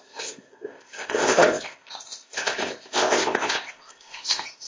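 Dishes and cutlery clinking and clattering in several short, irregular bursts.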